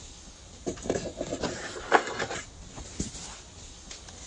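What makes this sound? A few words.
slime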